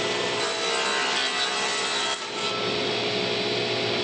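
Table saw running and cutting through a wooden board, a steady whine from the blade with the rasp of the wood being cut.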